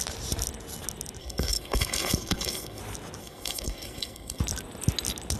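Handling noise from a handheld camera being moved about: rustling and rubbing, with a few sharp knocks, two of them loud, about one and a half and two seconds in.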